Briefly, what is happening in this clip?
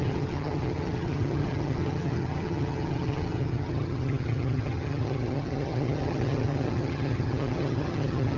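Cabin of a single-deck bus moving at a steady speed: a constant low rumble of engine and road noise, with a faint steady hum above it.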